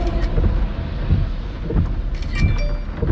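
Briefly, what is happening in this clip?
Inside a vehicle driving through a heavy thunderstorm: steady rain and road rumble.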